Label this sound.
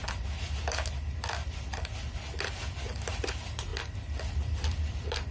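chewing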